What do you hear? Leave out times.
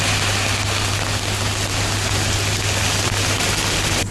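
Heavy monsoon rain pouring steadily: a continuous hiss of downpour on trees and a waterlogged road.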